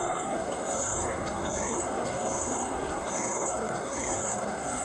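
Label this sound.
bird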